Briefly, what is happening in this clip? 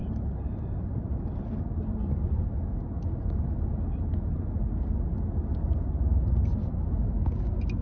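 Steady low rumble of road and engine noise heard from inside a moving car's cabin, with a few light clicks.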